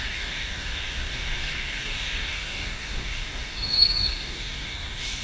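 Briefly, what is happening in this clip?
Muffled, steady street and vehicle noise.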